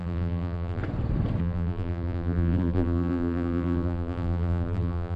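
Royal Enfield Classic 500 single-cylinder motorcycles riding through a shallow stream crossing, engine thumping steadily. From about halfway in, the nearer bike's engine note rises and then falls as it pulls through the water.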